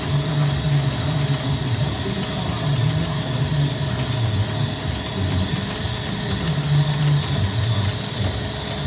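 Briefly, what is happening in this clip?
Okuma multitasking CNC lathe turning a large martensitic stainless steel shaft under flood coolant: steady machining and spindle noise with a thin steady whine, coolant spray hissing and an uneven low rumble from the cut.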